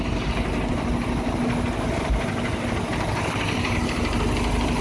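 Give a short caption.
Diesel engine of a parked flatbed crane truck idling steadily, a low rumble with a steady hum.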